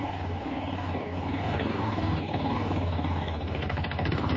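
Honda Monkey's single-cylinder engine running steadily at low revs as the bike crawls slowly over rough ground in first gear.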